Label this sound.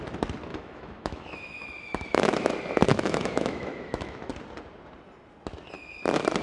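firecracker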